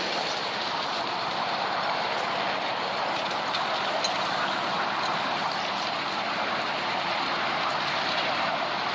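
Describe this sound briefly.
7¼-inch gauge miniature railway train running steadily, heard from a riding car: a constant rolling noise of the wheels on the rails and the train's drive, with no clear beat.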